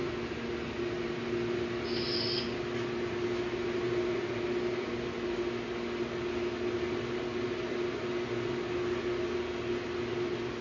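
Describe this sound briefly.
Steady mechanical hum holding two low, even tones.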